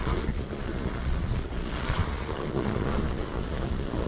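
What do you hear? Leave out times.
Wind buffeting the microphone as a skibob glides downhill, with the steady hiss and scrape of its skis over rutted, packed snow and a few sharper scrapes and jolts along the way.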